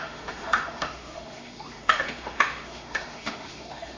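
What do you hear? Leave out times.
A spoon clinking against a glass coffee jar and a mug as coffee is spooned into the mug: about six sharp, irregular clicks.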